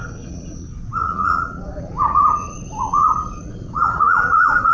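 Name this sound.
house sparrow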